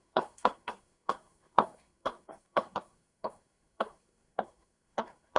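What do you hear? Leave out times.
Writing on a lecture board.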